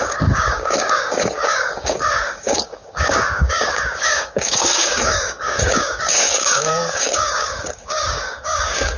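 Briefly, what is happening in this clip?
Footsteps crunching over loose shale and dry fallen branches, with irregular louder cracks and knocks, while birds call over and over in the background.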